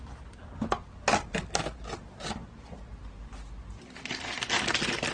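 A paper page being torn off a tear-off daily calendar in a series of short, crisp rips. Near the end a steadier hiss of noise builds up.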